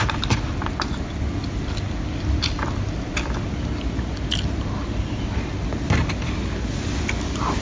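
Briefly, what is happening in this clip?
A person chewing food close to the microphone: scattered, irregular soft clicks and crunches.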